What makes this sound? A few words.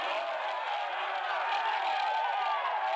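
golf crowd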